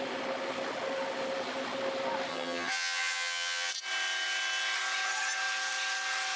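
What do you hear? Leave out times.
A jointer planing boards, its spinning cutterhead whining steadily while the knives shave the wood with a rasping hiss.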